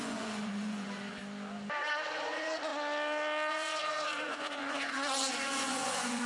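Sport-prototype race car engines running at high revs, heard one car after another, the sound switching abruptly to a second car about one and a half seconds in. The engine pitch holds high and then drops in steps as the cars change gear.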